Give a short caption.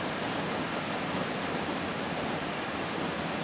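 Steady rain falling, an even hiss with no breaks or single drops standing out.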